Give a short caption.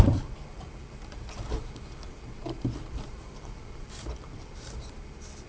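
A heavy knock and scrape.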